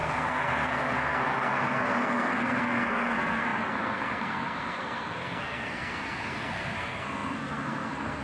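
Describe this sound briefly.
Car park traffic: car engines running and tyres rolling, the noise swelling and fading several times as vehicles pass.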